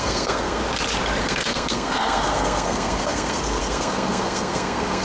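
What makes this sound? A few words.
pencil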